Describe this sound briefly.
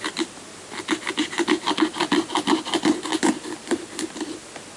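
Scissors cutting into a football boot.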